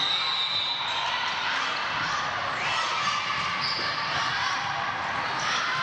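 Echoing sports-hall din from a volleyball rally: the ball being hit and bouncing, with the shouts and chatter of players and onlookers, and a few brief high squeaks.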